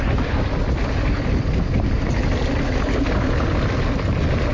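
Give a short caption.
Mountain bike descending a dry, rough dirt trail at speed: a steady rush of wind over the microphone, with the tyres rolling on loose dirt and the bike rattling over bumps.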